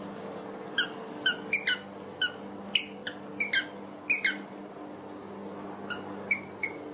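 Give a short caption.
A small squeaky ball being chewed by a Jack Russell-type terrier: short, high squeaks in quick bursts.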